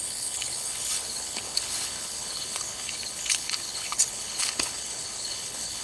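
Insects chirping steadily in the grass, a faint high pulsing trill, with a few sharp clicks and knocks of handling, the loudest two about halfway through.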